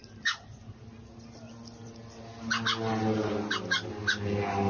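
Close-up eating sounds: sharp wet mouth clicks and lip smacks while chewing roast chicken. Over the last two seconds a drawn-out low pitched hum runs underneath.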